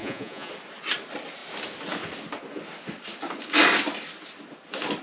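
Rummaging through gear: a run of scattered knocks, rustles and clatters as things are moved and handled, with the loudest clatter about four seconds in.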